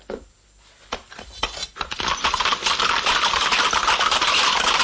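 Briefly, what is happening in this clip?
Hooves of several galloping horses.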